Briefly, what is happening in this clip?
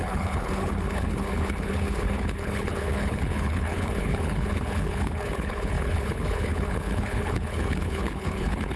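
The 350-cubic-inch V8 of a 350-class racing hydroplane, heard from the cockpit, running loud and steady at race speed.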